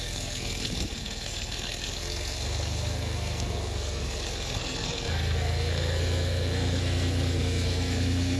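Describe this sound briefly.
A full-size camper van's engine running as the van drives along a gravel road, a steady low hum with two sudden jumps in loudness.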